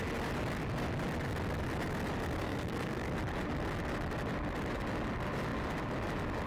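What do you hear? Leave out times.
Honda VFR800F's V4 engine running steadily at road speed, heard from a camera mounted on the bike through heavy wind rush on the microphone.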